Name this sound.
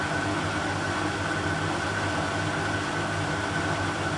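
washing machine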